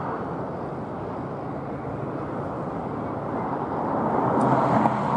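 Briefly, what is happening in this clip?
Jet airliners landing, heard from beside the runway: a steady rushing noise of turbofan engines and air.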